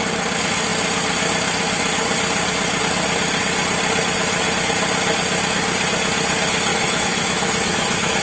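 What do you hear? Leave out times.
Stuart Score twin-cylinder model steam engine running on compressed air.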